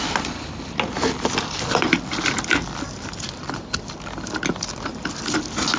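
Small metal clicks, taps and scrapes as a replacement cartridge oil filter and its centre bolt are pushed up by hand into a Moto Guzzi V7's finned sump, with a few sharper taps about two seconds in.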